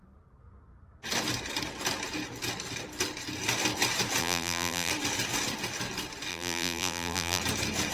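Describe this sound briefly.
Juita JT20U-63Z industrial zigzag sewing machine stitching through fabric at a steady fast speed.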